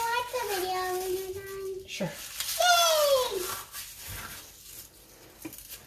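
A young girl's voice: a long, high note held for about two seconds, then a shorter sound falling in pitch about a second later.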